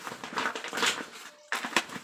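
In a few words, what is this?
plastic sack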